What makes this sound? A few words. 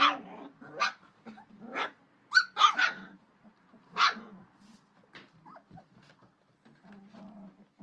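puppy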